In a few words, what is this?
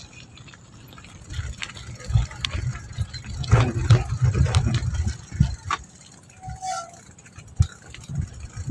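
bicycle ride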